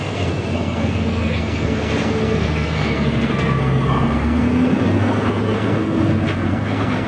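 Heavy diesel truck engine running at low revs under load as a tractor unit hauls its flatbed semi-trailer round a tight hairpin; the drone steps up in pitch about four and a half seconds in.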